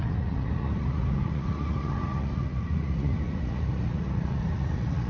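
Steady low rumble of a motor vehicle engine running, with a faint thin whine above it for a second or two.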